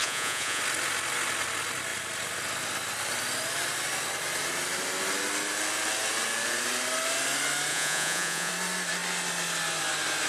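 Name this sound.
motorcycle engine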